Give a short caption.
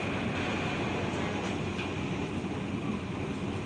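Steady rumble of engines running on a ferry's enclosed vehicle deck.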